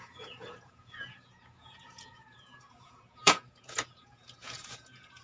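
Two sharp knocks about half a second apart, then a short scrape, as a hand works at a plastic tub of fish, over faint high chirps in the background.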